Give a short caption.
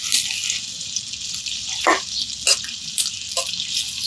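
Chopped onion sizzling in hot oil in an aluminium karahi over a wood fire.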